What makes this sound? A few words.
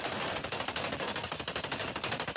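jackhammer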